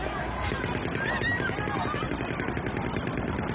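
Automatic gunfire: a rapid, even, unbroken string of shots starting under a second in, recorded on a bystander's phone, with people's voices faintly under it.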